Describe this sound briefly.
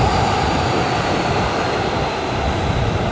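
Boeing 737-800's CFM56-7B jet engines at low taxi power as the airliner taxis past: a steady rush of engine noise with a high whine that slowly sinks in pitch, over a low rumble that swells and fades.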